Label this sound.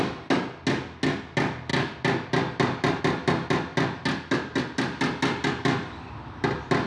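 hammer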